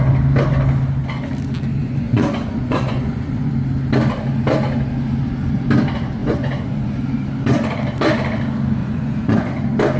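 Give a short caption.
Mountain coaster cart running along its steel track.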